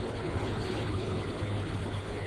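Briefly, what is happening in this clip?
A vehicle's engine running steadily, with tyre and road noise, heard from inside the cab while driving on a wet road.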